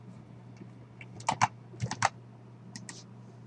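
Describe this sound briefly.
Computer keyboard keystrokes and clicks, a few at a time with pauses between, as a search word is typed in and run, over a faint steady low hum.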